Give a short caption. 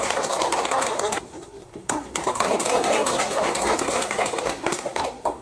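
A small audience clapping in two rounds.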